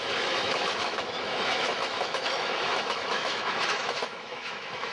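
Freight train wagons, mostly tank wagons, rolling past close by: steel wheels rumble and clatter on the track in a rapid run of sharp clicks. The clicks thin out about four seconds in and the noise eases slightly.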